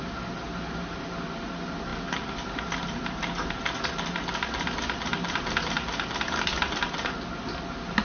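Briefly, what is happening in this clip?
Old black domestic sewing machine stitching down pleats in fabric.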